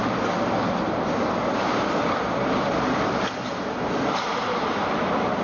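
Ice hockey play in a rink: a steady hiss and scrape of skates on the ice, with one sharp knock a little under three and a half seconds in.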